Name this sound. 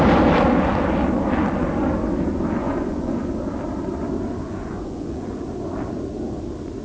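rumble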